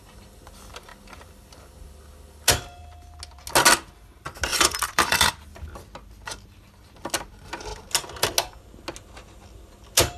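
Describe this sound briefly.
Sharp GF-7500Z cassette deck's piano-key transport buttons and eject door clacking and clunking as they are pressed, latched and released, in scattered single clicks and short clusters.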